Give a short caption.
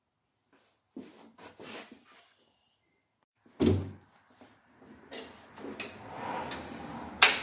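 Handling knocks and clatter.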